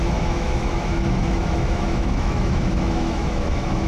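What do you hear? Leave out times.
Running noise of a 185-series electric multiple unit heard from inside the passenger car: a steady low rumble of wheels on rail with a constant hum over it, in a tunnel.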